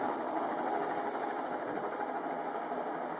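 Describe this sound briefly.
Bell 206B-3 JetRanger III helicopter hovering just above the ground, its turbine and main rotor running with a steady, even noise that swells slightly a couple of times.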